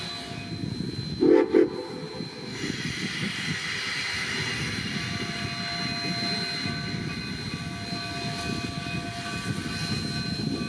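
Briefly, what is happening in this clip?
Coal-fired narrow-gauge steam locomotive hissing steam steadily, with three brief low thumps.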